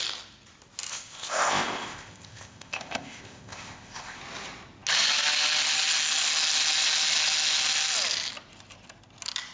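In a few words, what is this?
electric screwdriver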